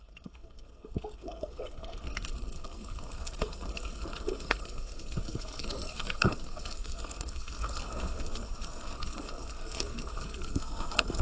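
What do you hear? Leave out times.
Water sloshing and splashing close up.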